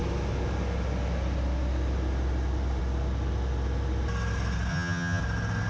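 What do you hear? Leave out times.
Camper drivetrain running steadily in gear, its driveshaft and right rear hub turning fast with the brake rotor spinning free of its wheel, making a continuous hum.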